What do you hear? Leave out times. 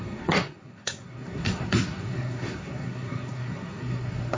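Scattered metal clicks and knocks from handling a Makita electric demolition hammer with a pointed chisel bit and setting the bit down on a block, the hammer not yet running.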